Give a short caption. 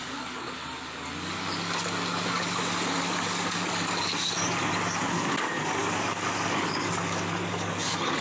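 Diesel engine of a Nissan Diesel dump truck running steadily while its hydraulic hoist raises the tipper bed to dump a load of soil.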